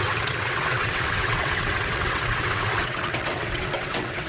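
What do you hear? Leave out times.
Pork belly sizzling on a hot grill.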